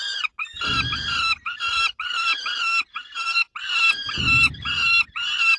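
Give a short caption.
Young falcons begging at the nest during a prey delivery.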